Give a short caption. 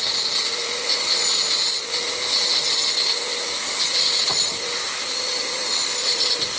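Angle grinder cutting a groove into a concrete hollow-block wall to chase a channel for electrical wiring. The motor runs steadily with a constant tone under a loud cutting noise that rises and falls as it works.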